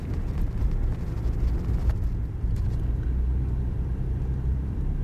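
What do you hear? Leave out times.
Car on the move: a steady low rumble of road and engine noise.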